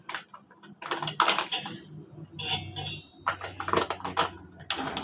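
Dishes and utensils clinking and clattering as they are washed by hand at a kitchen sink: a string of irregular knocks and clinks.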